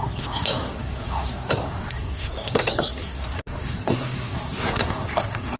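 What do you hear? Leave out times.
A few sharp knife clicks cutting papaya-leaf stalks over a steel bowl.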